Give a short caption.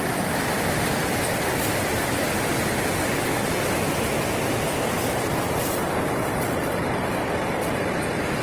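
Steady rushing of a shallow river running over rocks and rapids.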